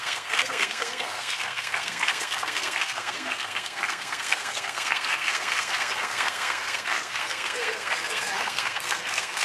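Audience applauding, with a few voices heard over the clapping.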